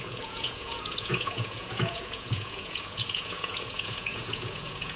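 Potato slices deep-frying in hot oil, a steady bubbling sizzle with small crackles, as the potatoes are turned with a ladle; a few soft knocks of the ladle against the aluminium pot come through.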